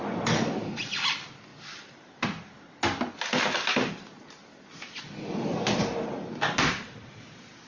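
A refrigerator's pull-out vegetable drawer sliding open about half a second in, a plastic rice container inside being gripped and knocked about with a few sharp clacks, then the drawer sliding shut with a thud about six and a half seconds in.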